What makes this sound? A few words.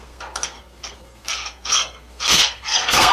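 impact wrench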